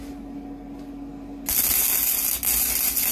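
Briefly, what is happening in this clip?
Wire-feed welder arc crackling and hissing as a bead is run over a crack in a steel lawn mower deck.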